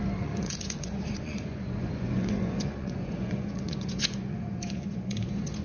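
Plastic wrappers of Vicks cough drops crinkling and crackling as they are handled by fingers, in scattered sharp crackles, over a steady low hum.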